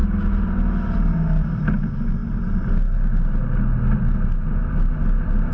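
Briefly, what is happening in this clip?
Motorcycle engine running steadily under way, with wind noise over the microphone.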